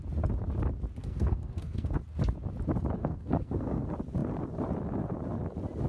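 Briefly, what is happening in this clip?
Wind buffeting a phone's microphone on a moving boat: a loud low rumble broken by frequent gusty thumps.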